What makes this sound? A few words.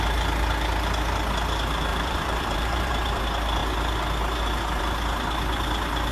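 RC truck sound module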